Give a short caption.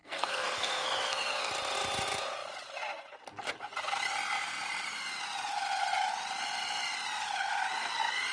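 Electric drill driving a large Bison hole saw into hard wood: the motor whines and the saw teeth grind, the pitch wavering up and down as the cut loads the drill.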